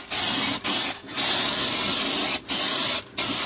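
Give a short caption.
Aerosol spray-paint can sprayed in a string of short hissing bursts with brief pauses between them, some bursts longer than others.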